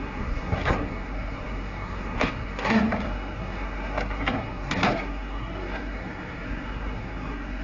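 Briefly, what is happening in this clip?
Backhoe loader's diesel engine running steadily while its bucket digs out soil and old foundation.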